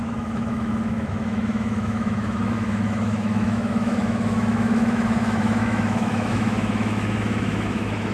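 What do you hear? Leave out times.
Outboard motor of a 2005 Hydra-Sports Lightning 212 center console running steadily as the boat cruises, a low engine drone over the rush of water along the hull and some wind.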